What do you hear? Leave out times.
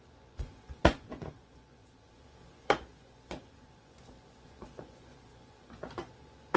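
Scattered knocks and clicks of a rolling pin against a countertop as a canned biscuit is rolled flat.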